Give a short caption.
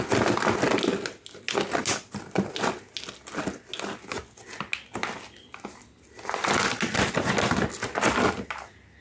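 A foil-lined Doritos Dinamita snack packet crinkling loudly as hands handle it and pull it open.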